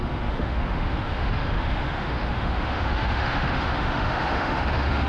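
Steady rushing noise of a passing vehicle, growing louder over the last few seconds.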